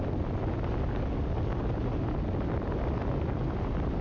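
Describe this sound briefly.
Steady low rumble of a moving vehicle with wind buffeting the microphone, unchanging throughout.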